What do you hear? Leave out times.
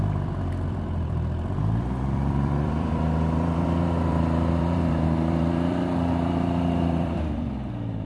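Timberjack 225 cable skidder's diesel engine revving under load while working its blade behind a stump.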